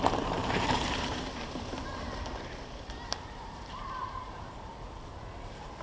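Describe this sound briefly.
Mountain bike rolling past on a dirt-and-gravel trail.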